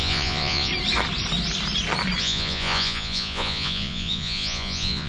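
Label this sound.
bird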